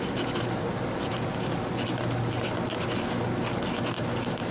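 Amazon Basics fountain pen's medium nib scratching faintly on notebook paper in short, separate strokes as capital letters are printed.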